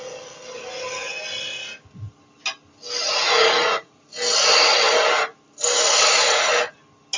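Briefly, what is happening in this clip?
Hand tool working a wooden blank on a woodturning lathe.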